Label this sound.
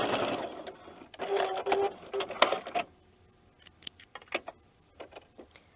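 sewing machine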